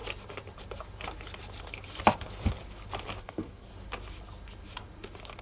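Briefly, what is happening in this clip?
Irregular small knocks, clicks and crinkles as hands turn and handle a ball-jointed doll wrapped in cling film and painter's tape.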